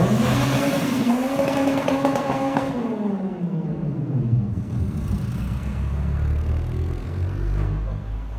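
A car accelerating hard: the engine note starts suddenly and climbs in pitch, holds, then falls away over a couple of seconds as the car drives off. A lower engine rumble from slower traffic follows.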